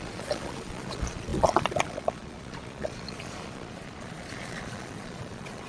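Shallow sea water washing and trickling over a rocky shoreline, a steady low wash with a few faint clicks about two seconds in.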